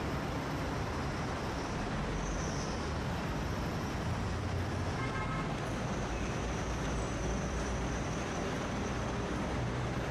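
Steady traffic noise from a busy city road, with a short beep about five seconds in.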